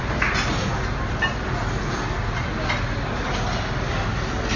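Busy restaurant dining-room ambience: a steady low rumble with indistinct background voices and a few light clinks of dishes and cutlery.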